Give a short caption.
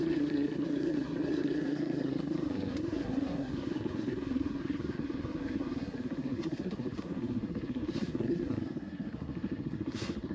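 KTM 500 XC-W dirt bike's single-cylinder four-stroke engine running under way, its pitch rising and falling with the throttle.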